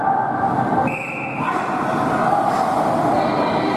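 Ice hockey skates scraping and carving on the rink ice as players battle for the puck, mixed with the echoing din of the arena. A short high whine sounds about a second in.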